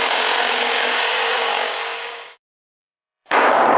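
A tool scraping or cutting along a pine board: one long continuous scratchy stroke that cuts off about two seconds in, then after a short silence a second, shorter stroke.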